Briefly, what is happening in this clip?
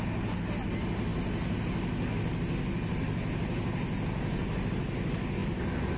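Passenger train running along the track: a loud, steady rumble and rush of running noise with no let-up.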